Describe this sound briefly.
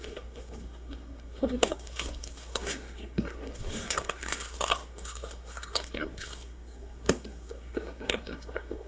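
Close-miked eating of chocolate layer cake with whipped cream: irregular spoon-scooping, biting and moist chewing sounds, a little crunch from crisp bits in the cake.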